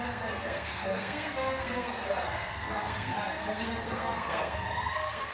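Indistinct background voices, several people talking at once, over a steady low hum.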